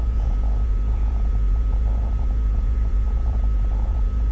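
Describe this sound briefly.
Steady low hum under faint background noise, with a thin steady high tone above it.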